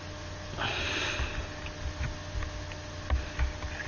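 A short sniff-like breath through the nose about a second in, then a single sharp click a little over three seconds in, with a few faint ticks, over a faint steady electrical hum.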